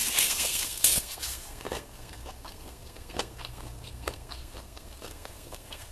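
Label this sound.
chewing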